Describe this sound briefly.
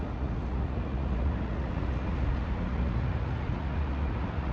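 Road traffic on a busy city street, cars and buses passing with a steady rumble.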